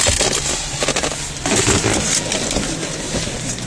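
Handling noise: scattered rustles and light clicks as the phone is moved about and brushes against things.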